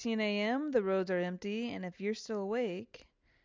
Speech > Solo speech
“Late Night Signal” (radio host / mysterious broadcast / liminal vibes)
A surreal, haunting radio host message for late-night liminal vibes—ideal for analog horror, ARGs, or eerie scene intros.
lateNightScriptscript, mysterybroadcast, radioshow, script